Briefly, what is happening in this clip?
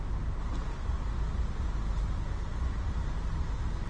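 Steady low rumble of wind buffeting the microphone.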